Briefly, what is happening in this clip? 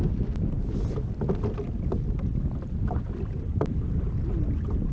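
Wind buffeting the camera's microphone in a steady low rumble as a sailing kayak moves through choppy water, with scattered short slaps and splashes of small waves against the hull.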